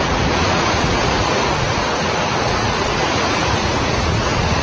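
Hurricane-force wind and driving rain, a loud steady rush of noise with no break, as the storm surge comes ashore.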